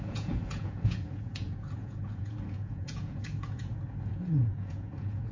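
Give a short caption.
Mukbang eating sounds: chewing and wet mouth clicks while eating chicken adobo and rice by hand.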